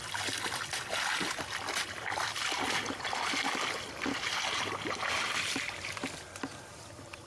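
Bare feet wading through shallow, muddy paddy water, with irregular sloshing splashes at each step that fade away after about six seconds.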